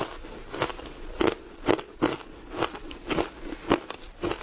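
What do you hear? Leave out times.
Shaved ice being crunched and chewed in the mouth.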